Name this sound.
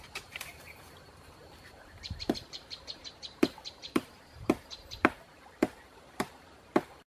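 branches snapping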